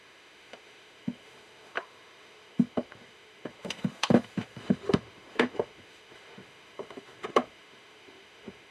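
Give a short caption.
Wooden planks knocking and scraping against a wooden box as they are fitted and clamped together, with irregular clicks and knocks.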